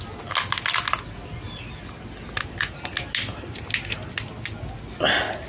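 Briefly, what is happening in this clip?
Cooked crab shell being cracked and broken apart by hand, giving sharp cracks and snaps.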